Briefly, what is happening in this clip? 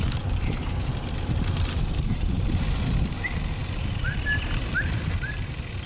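Wind rumbling on the microphone of a camera carried along on a bicycle ride.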